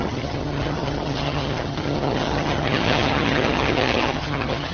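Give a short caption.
Wind buffeting the microphone, a loud, steady, rumbling rush with swells in the hiss, from moving at speed on skis.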